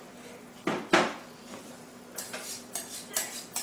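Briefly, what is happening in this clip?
A dull chef's knife being sharpened on a sharpening steel.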